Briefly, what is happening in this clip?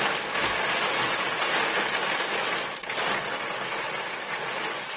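Steady rain drumming on a car's roof and windscreen, heard from inside the car during a thunderstorm.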